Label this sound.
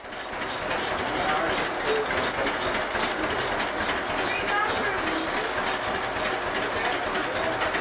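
engine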